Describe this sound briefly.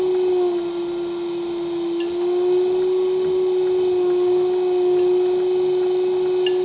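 Electric pottery wheel motor whining with one steady high hum while the wheel head spins, with a few faint clicks from the trimming tool.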